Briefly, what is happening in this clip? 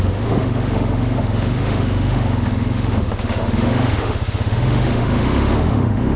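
Honda 420 ATV's single-cylinder four-stroke engine running under throttle as it rides a trail, its pitch rising and falling with the throttle, over a steady rush of tyre noise through dry leaves.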